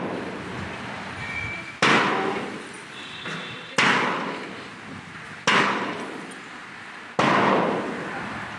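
A sharp crashing strike repeated about every two seconds, each one ringing away slowly before the next. It is the beat that keeps time for a group PT drill.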